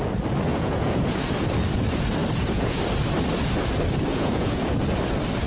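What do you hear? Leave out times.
Cyclone-driven storm surf crashing and rushing, with strong wind buffeting the microphone in a low rumble.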